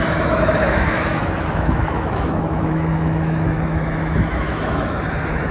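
Outdoor traffic noise and wind rushing on the microphone, with a steady low vehicle engine hum that drops away about four and a half seconds in.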